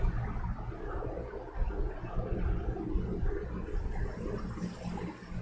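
Low, steady rumble with a faint hiss: background noise in a small room, with no voice over it.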